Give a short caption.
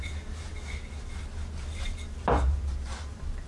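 Wooden rolling pin rolling out small rounds of dough on a floured wooden board: a soft rubbing in repeated strokes.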